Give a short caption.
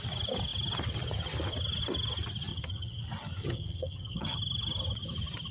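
Insect chorus: a steady high buzz.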